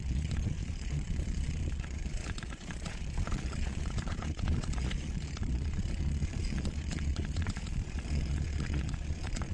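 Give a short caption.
Mountain bike riding down a dirt trail: a steady low rumble of tyres and rushing air on the microphone, with rapid fine rattling clicks from the bike over rough ground.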